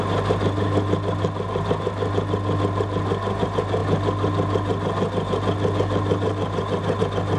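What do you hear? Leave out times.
Milling machine running a freshly sharpened end mill as it surfaces a block of mild steel, a test of the re-ground end cutting edges. A steady motor hum with the continuous sound of the cut.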